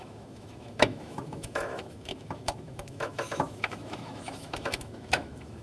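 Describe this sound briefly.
Hands working in a car's engine bay: scattered clicks and taps of plastic parts and light rustling against the corrugated wiring loom and rubber hoses, with a few sharper clicks standing out.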